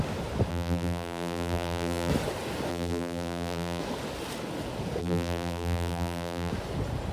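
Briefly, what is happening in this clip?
Sea waves washing and wind buffeting the microphone in uneven gusts.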